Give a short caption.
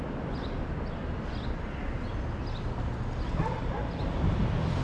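Street traffic.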